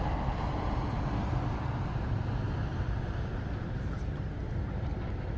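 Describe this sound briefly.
Water rushing and swishing as a spearfisherman moves upstream through a river.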